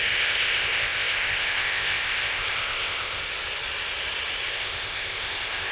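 Boeing 747-400F freighter's four turbofan jet engines running at taxi power: a steady jet rush with a high, slightly rising whine, and a lower hum that fades out about half a second in.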